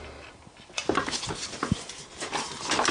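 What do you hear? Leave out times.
Intermittent clinks, taps and scrapes of metal parts being handled and fitted against the cast-iron crankcase of a Stuart P10b steam engine.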